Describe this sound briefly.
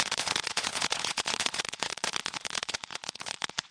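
TNT Fireworks 'Fancy Pants' ground fountain spraying sparks, a steady hiss full of rapid crackles.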